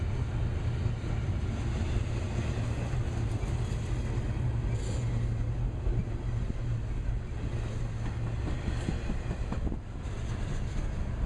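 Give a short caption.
An EMD SD70M and a GE C44-9W diesel locomotive pass close by.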